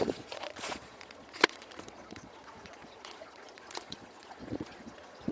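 Water lapping and trickling against a small sailboat's hull as it moves, with scattered light ticks and one sharp click about one and a half seconds in.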